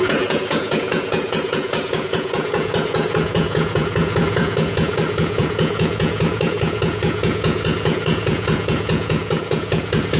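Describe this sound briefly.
Ruston 1VSH single-cylinder diesel engine running on its first start, with a steady, even beat of firing strokes.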